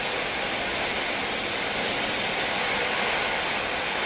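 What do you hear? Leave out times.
Steam locomotives Flying Scotsman and Black Five 45407 venting steam as a continuous loud hiss, blowing off above the firebox and from open cylinder drain cocks low at the front.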